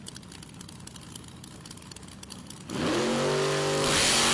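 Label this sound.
drag car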